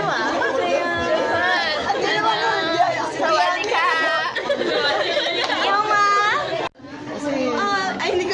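Several young women's voices chattering and calling out over each other. About six and a half seconds in, the sound cuts out suddenly for a moment, then the talk resumes.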